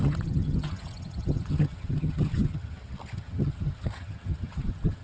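Irregular low thuds and rustling close to the microphone: the footsteps and handling noise of someone walking with a hand-held camera.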